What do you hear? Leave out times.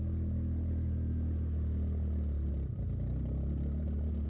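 ATV engine running and revving as the quad rides through mud.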